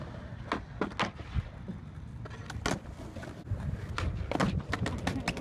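Skateboard wheels rolling on concrete, broken by a run of sharp clacks of the board hitting the ground. The clacks come fastest and loudest from about four seconds in, as a trick attempt ends in a fall and the board shoots away.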